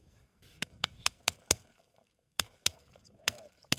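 A run of sharp, light taps: five in quick succession about a second in, then four more spaced out, the last just as a hand rests on the ballistic gel torso's shoulder.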